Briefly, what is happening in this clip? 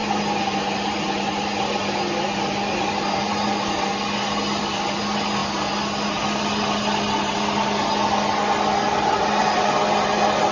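Electric countertop blender running steadily, puréeing chopped peppers, onions, ginger and garlic with water.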